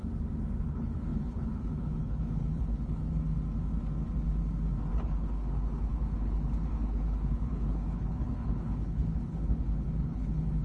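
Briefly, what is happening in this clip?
Car driving, heard from inside the cabin: a steady low rumble of engine and road noise.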